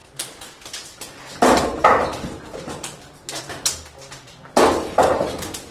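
Wing Chun wooden dummy struck by forearms and hands: a run of sharp wooden knocks, with two loud double knocks about one and a half seconds in and again near the end.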